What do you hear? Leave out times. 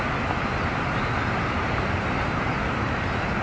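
Steady outdoor background noise, an even rushing hiss with no distinct events.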